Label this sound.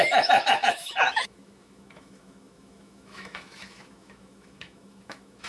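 voice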